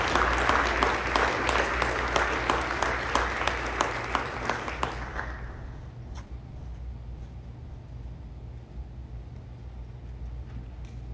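Small audience applauding for about six seconds, the claps thinning out and stopping. Afterwards only a steady low hum with a few faint taps remains.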